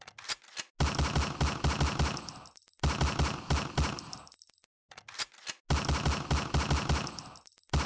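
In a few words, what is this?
pistol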